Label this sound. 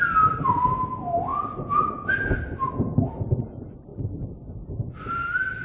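whistling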